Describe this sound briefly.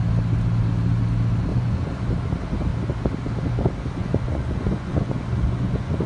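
Road noise inside a moving car's cabin: a steady low hum over an even tyre rumble.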